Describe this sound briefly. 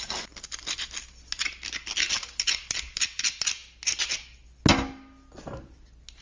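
Caked grease and dirt being scraped off a perforated steel tractor foot plate with a metal blade.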